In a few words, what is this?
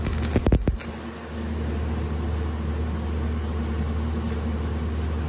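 arc welding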